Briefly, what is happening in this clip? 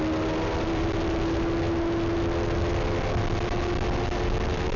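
Race car's Kawasaki ZX-10R motorcycle engine at full throttle from a standing start.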